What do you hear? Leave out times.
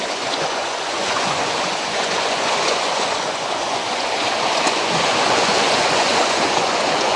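Small waves washing against shoreline rocks, a steady rushing of water.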